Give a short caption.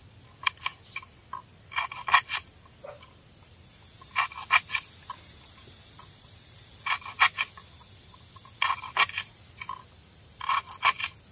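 Kitchen knife chopping on a wooden cutting board.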